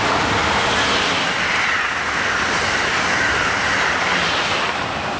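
Amtrak Acela Express high-speed electric trainset passing at speed: a loud, steady rushing noise of wheels on rail and air, strongest midway through and easing near the end as the train clears.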